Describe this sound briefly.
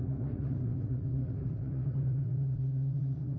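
Locomotive diesel engine running as the locomotive moves slowly.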